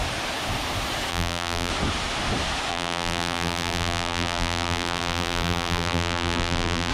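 Waterfall: a steady rush of falling water, with low buffeting on the microphone.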